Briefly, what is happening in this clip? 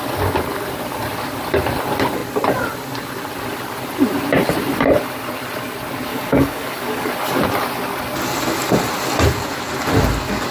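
Spatula knocking and scraping now and then against a frying pan of broccoli and shrimp, about eight scattered knocks, over a faint steady simmer of the liquid in the pan.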